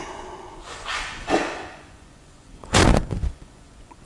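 Steel countershaft being pushed out of a Muncie 4-speed countershaft gear cluster, faint scraping of metal on metal, with a loud metallic clank about three seconds in.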